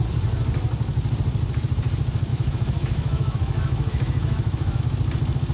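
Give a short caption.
A small engine running steadily close by, with a fast, even throbbing.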